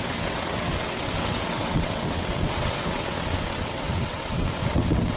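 Heavy surf crashing and churning in a rocky sea inlet, throwing up spray, under strong wind buffeting the microphone with an uneven low rumble.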